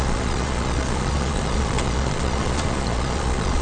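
Cessna 172's engine running at low power as the plane rolls out after landing, a steady low drone.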